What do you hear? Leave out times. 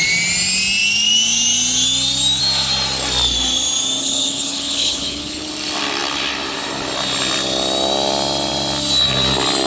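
Align T-REX 700E electric RC helicopter in flight: the whine of its electric motor and the sound of its rotor blades.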